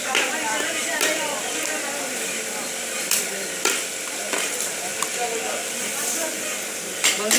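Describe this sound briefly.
Heavy knife blade chopping catfish on a round wooden chopping block.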